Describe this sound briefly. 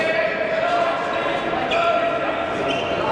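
Handball being played in an echoing indoor sports hall: the ball bouncing on the court amid many players' and spectators' voices.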